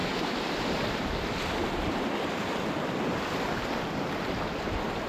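Steady rush of whitewater in a river rapid, with wind buffeting the microphone in a low rumble.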